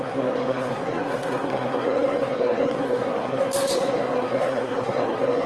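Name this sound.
clicker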